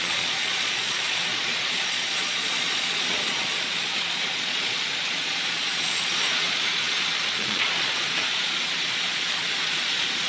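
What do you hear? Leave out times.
Sawmill machinery running steadily: a constant, loud mechanical noise with a faint low hum underneath and a few light knocks.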